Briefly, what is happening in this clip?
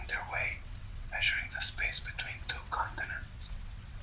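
Whispered storytelling.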